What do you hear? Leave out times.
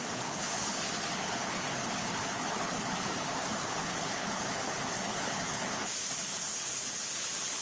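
CNC metal-cutting machine cutting sheet steel.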